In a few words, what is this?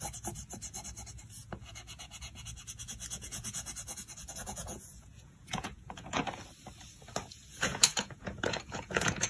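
coloured pencil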